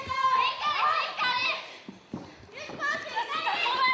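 High-pitched voices shouting and calling out, several at once, with long-held calls in the first half and more after a short lull.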